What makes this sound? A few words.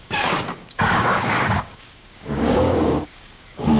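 gorilla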